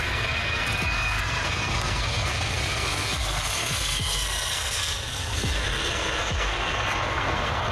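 Kawasaki C-2 military transport's twin turbofan engines at takeoff power as it rolls, lifts off and climbs away: a steady jet rushing noise with a faint high whine over it.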